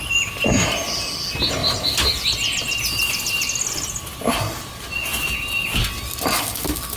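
Small birds chirping and trilling in repeated short phrases, with a few light knocks and clicks from handling; the sharpest knock comes about five and a half seconds in.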